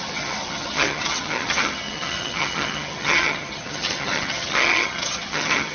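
SMT pick-and-place machine running at full speed with its lid closed: a steady low machine hum with sharp, irregular bursts of noise about once a second as the placement head picks and places components.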